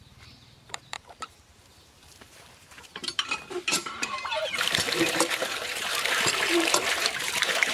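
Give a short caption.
Hand-lever water pump being worked, with a few clanks and knocks of the handle.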